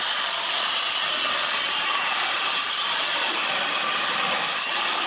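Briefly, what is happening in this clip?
A few light knocks as a hardwood board is handled.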